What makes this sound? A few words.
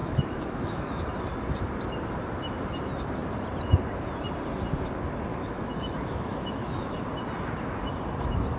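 bird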